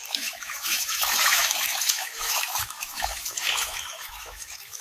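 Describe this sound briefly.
Water trickling and splashing off a mesh fishing net on bamboo poles as it is lifted out of shallow muddy water.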